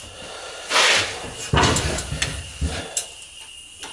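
Hand-operated sheet metal brake bending a small steel patch piece: a short scraping swish about a second in, then a few dull metal clunks.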